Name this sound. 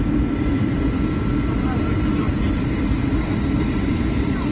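airplane cabin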